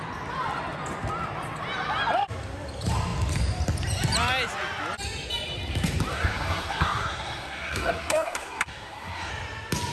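Indoor volleyball rally sounds: the ball being struck and bouncing, sneakers squeaking on the court floor, and players' voices echoing in a large gym. The sound changes abruptly a few times where rallies are cut together.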